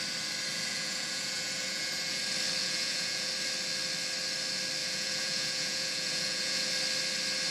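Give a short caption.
Bobcat SG60 stump grinder's hydraulically driven cutting wheel spinning freely, with the loader's engine running, making a steady mechanical whine.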